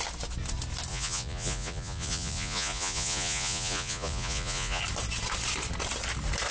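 Thin plastic wrap crinkling and crackling as it is peeled off a small cardboard toy box, a dense run of crackles and small clicks, with the cardboard flap pulled open later on.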